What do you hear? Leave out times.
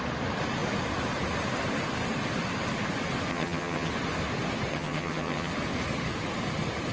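A swollen, muddy river rushing through rapids over rocks.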